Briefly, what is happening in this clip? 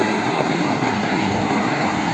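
A PKP Cargo ET22 electric locomotive shunting a rake of PKP Intercity coaches through the station, a steady rolling noise of wheels and running gear.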